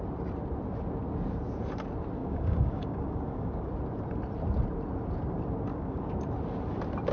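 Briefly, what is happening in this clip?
Road and engine noise inside a moving car's cabin: a steady low rumble.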